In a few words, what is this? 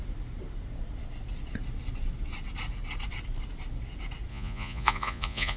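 paper handling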